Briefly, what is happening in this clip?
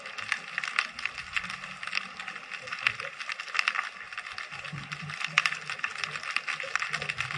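Underwater ocean ambience heard through a GoPro's dive housing: a steady, dense crackle of fine clicks, with low irregular sounds now and then.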